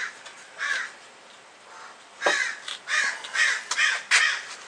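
Crow cawing: two harsh caws, then after a short pause a quicker run of about six caws.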